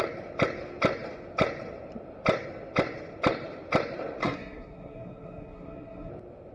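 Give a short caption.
Airsoft gun shots.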